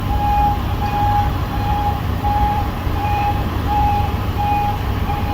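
A vehicle's reversing alarm beeping in a single steady tone, about three beeps every two seconds, over a low steady rumble.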